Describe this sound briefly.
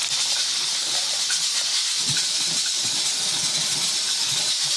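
Flour and chives being stirred into batter in a stainless steel bowl, with scattered clinks and scrapes over a steady hiss.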